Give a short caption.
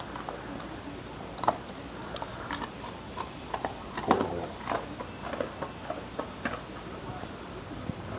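A dog crunching and chewing pieces of dog biscuit picked up off a carpet, in irregular crunches with a few louder ones scattered through.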